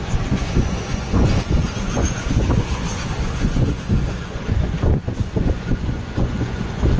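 Train wheels running on rails as two trains move side by side, one of them a rake of open freight wagons: a loud, steady rumble broken by frequent irregular knocks.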